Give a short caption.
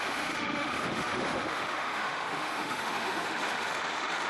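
Diesel farm tractors running while pulling trolleys loaded with earth, with a JCB backhoe loader's engine working alongside.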